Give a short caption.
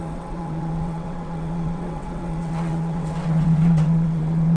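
A 1999 Mitsubishi hydraulic lift running with the car in travel.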